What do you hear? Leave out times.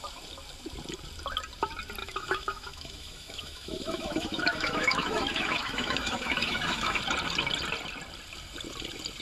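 A scuba diver's breathing heard underwater through the regulator.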